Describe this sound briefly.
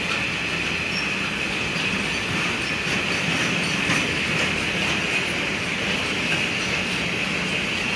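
Long freight train of empty car-transport wagons rolling steadily past, a continuous rumble with a sustained high wheel squeal.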